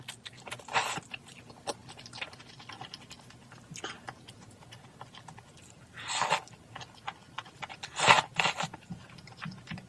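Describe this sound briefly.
A person eating malatang close to the microphone: chewing and crunching.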